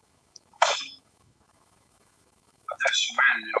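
A person's voice: a short breathy burst about a second in, then a brief stretch of speech near the end.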